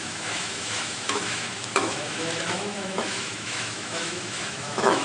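Grated carrot, potatoes and peas sizzling steadily in oil in an aluminium pot while a spatula stirs them, scraping and knocking against the pot a few times, the loudest knock near the end.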